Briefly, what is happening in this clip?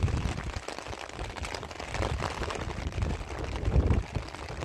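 Steady rain, with low rumbles and scattered knocks now and then.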